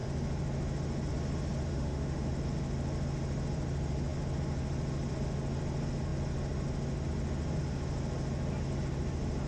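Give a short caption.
Helicopter in flight: a steady, loud drone of rotor and engine, with a strong low hum over a broad rushing noise that does not change.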